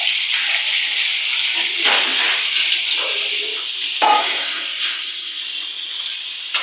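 Flour-coated chicken pieces deep-frying in hot oil, a steady sizzle, with a few knocks of a utensil against the pan, the loudest about halfway through.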